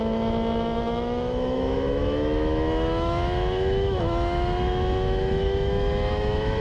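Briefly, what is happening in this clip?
Yamaha YZF-R6 inline-four sportbike engine with an aftermarket Growler exhaust, heard onboard at speed over wind rush.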